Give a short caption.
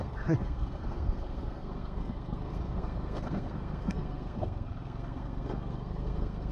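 Scooter engine running low and steady at slow riding speed on a rough dirt road, with road noise.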